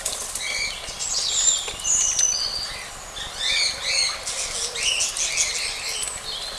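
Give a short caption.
Small birds chirping and twittering, many short high calls overlapping one another all the way through, faint over a steady low hiss.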